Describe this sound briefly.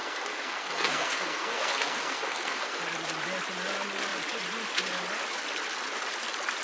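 Shallow creek water rushing and splashing.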